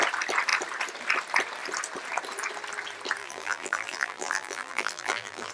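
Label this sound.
audience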